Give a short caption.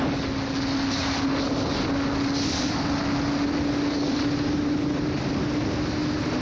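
Honda sport bike's inline-four engine running at high road speed, its tone dipping.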